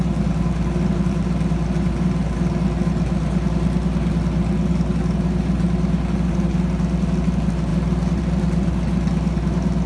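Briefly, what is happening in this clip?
Corvette C7.R race car's 5.5-litre V8 idling steadily.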